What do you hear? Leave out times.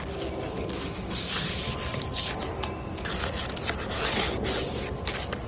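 Pages of a handmade paper journal being turned and handled: paper rustling and crinkling in short, irregular rustles.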